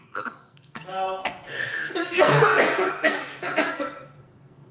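A woman laughing hard: a few short, gasping bursts, then louder breathy laughter in the middle that dies away near the end.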